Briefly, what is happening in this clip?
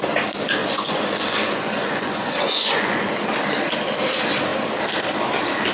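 Close-up eating sounds: wet chewing and lip smacking, with fingers squishing curry-soaked food on a steel plate. Irregular sharp clicks and smacks throughout.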